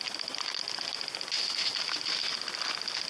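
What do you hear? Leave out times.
Insects trilling steadily at a high pitch in a fast, even pulse, with scattered light clicks over it.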